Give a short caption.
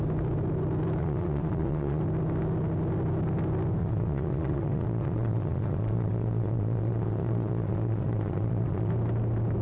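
Motorcycle engine running steadily at cruising speed, heard from the moving bike along with wind and road noise.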